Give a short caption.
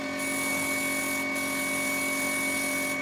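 Air spray gun hissing as it sprays wood polish, the hiss breaking off briefly several times, over the steady hum of the air compressor running.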